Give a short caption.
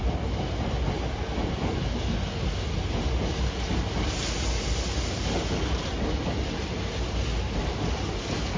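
Hankyu electric train getting under way and running.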